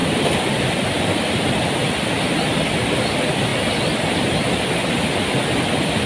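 Stream water flowing steadily, an even rushing with no change.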